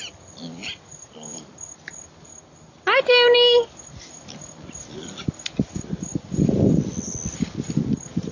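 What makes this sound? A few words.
goat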